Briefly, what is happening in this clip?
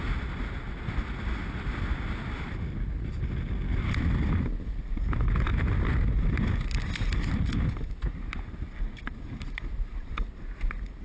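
Wind buffeting the camera's microphone with a low rumble, broken by scattered knocks, scrapes and crunches as a climber moves hands and feet over snow and rock.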